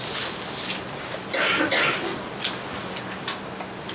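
A man coughing twice into a close microphone, two short coughs about half a second apart, over a faint steady hum.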